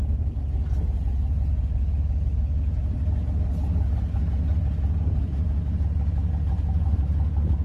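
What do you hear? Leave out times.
1967 GMC grain truck's engine idling steadily, heard from inside the cab.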